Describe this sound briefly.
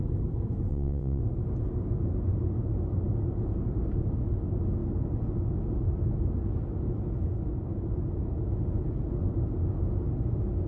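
Steady low road rumble inside a moving car's cabin: tyre and engine noise while driving on a motorway.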